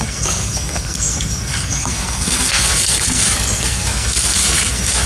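Outdoor ambience: a short, high chirp from an insect or small bird repeats about every three-quarters of a second over a steady low rumble. Two louder bursts of rustling come about halfway through and again near the end.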